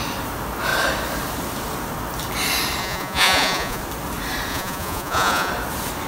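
A person breathing audibly in short, noisy breaths and sniffs, about five of them a second or two apart, the first one the loudest.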